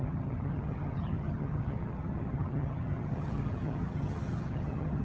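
Wind of a sandstorm buffeting the phone's microphone: a steady low rumble, with a faint hiss rising in the second half.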